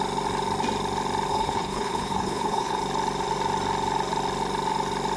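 Spray gun and its air compressor running, a steady machine hum with a fine hiss, as green colour is sprayed onto green-apple desserts.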